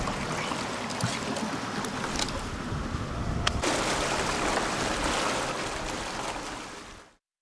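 Sea water rushing past the hull of a sailing catamaran under way, with wind on the microphone and a couple of sharp knocks on deck. The rushing grows louder about halfway through, then fades out to silence near the end.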